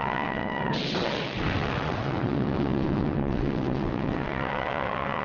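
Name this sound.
explosion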